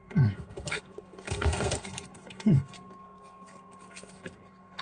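A man's short, low voice sounds, each dropping in pitch, three in all while he eats chewy Airheads candy, with a brief noisy rustle about one and a half seconds in.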